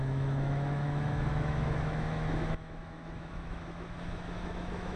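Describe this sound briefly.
Rally car engine heard from inside the cabin, pulling under throttle with its pitch slowly rising.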